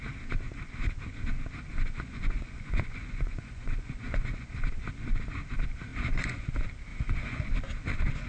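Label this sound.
footsteps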